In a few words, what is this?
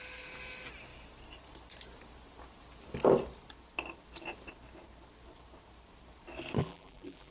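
electric screwdriver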